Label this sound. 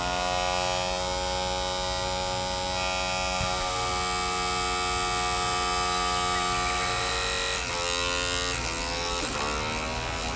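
mini saw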